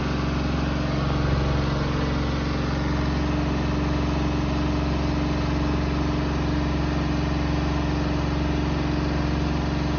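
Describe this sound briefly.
Bosch VarioPerfect EcoSilence Drive front-loading washing machine running steadily with its drum turning in a service-mode spin, a constant motor hum with a few steady tones over the noise of the drum and water.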